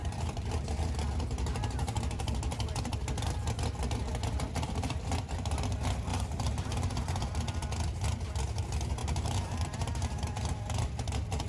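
Camaro drag car's engine idling at close range, a loud, steady, choppy running sound with no clear revs.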